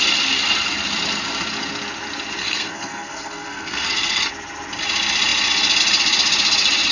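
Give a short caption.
A gouge cutting into a dense hardwood bowl blank spinning on a wood lathe, shaping the outside of the bowl. It makes a steady hissing shear in long passes that swell and ease off, with a few brief pauses as the tool is repositioned.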